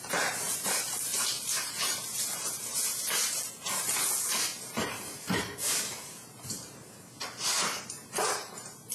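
Plastic shrink-wrap being torn and crinkled off a cardboard trading card box, in short irregular rustles, with a few light knocks as the box is handled and set down.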